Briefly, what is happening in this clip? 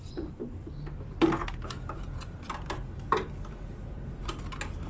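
Hands handling charger cables, connectors and a plastic battery charger box.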